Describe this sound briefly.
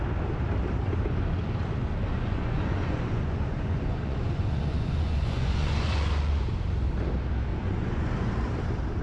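Busy city street traffic: a steady, heavy rumble of engines and road noise, with several vehicles passing close at intervals.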